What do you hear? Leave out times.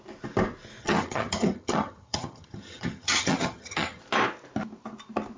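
Irregular metallic clinks, taps and scrapes of a rusty pocket knife being taken apart by hand: its steel liners, pins and a steel pry rod knock against each other and a wooden workbench. A few clinks ring briefly.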